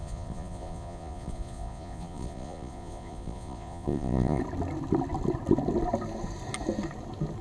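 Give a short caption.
Scuba diver breathing through a regulator underwater: a short hiss of each inhalation.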